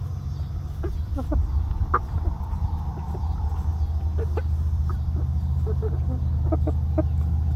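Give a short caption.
A flock of young laying hens clucking softly in scattered runs of short, quick notes while they forage, over a steady low rumble.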